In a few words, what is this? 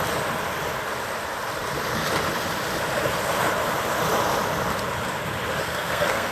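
wind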